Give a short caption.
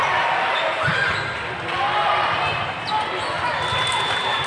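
Volleyballs being hit and bouncing on an indoor sport court, repeated thuds over a steady babble of many voices echoing in a large hall. A few brief high-pitched tones sound now and then.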